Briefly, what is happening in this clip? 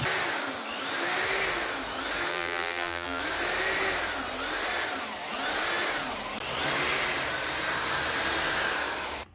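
Corded electric drill boring holes through a laminated board tabletop. It runs for a long stretch with a few quick stops and restarts, the motor pitch rising and falling as the bit bites.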